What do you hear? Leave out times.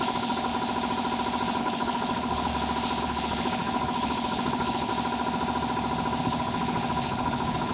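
A small motor running with a steady, unchanging hum and a high hiss.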